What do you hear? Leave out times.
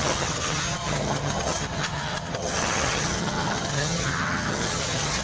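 Several off-road dirt bike engines revving at once, pitch rising and falling unevenly as the bikes are worked over log obstacles.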